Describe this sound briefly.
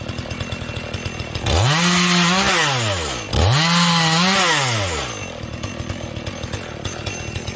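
Chinese-made two-stroke chainsaw idling.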